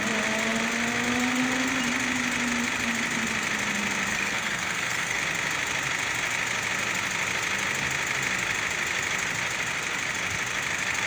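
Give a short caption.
Road traffic.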